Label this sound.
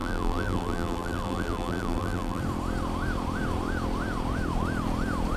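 siren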